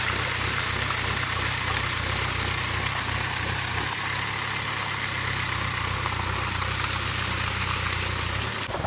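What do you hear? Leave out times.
Water gushing from a large irrigation pipe and splashing onto a tractor and its rotavator, over the steady low running of an idling engine.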